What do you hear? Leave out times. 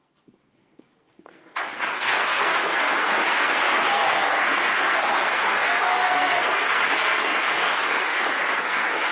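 Audience applauding.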